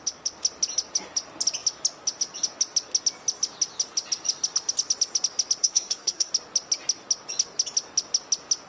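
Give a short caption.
Sparkling violetear hummingbird singing.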